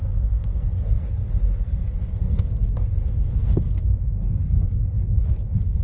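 Steady low engine and road rumble inside a moving Honda car's cabin, with a few faint clicks around the middle.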